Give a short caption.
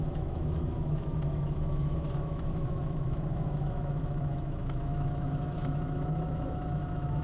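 MAN NL 283 Lion's City city bus heard from inside the passenger cabin: a steady low engine rumble with an engine and ZF gearbox whine that falls as the bus slows, holds steady.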